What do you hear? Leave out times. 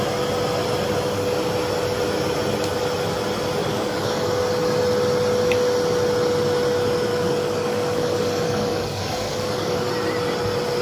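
Vacuum cleaner running steadily: an even rush of air with a constant mid-pitched whine from the motor.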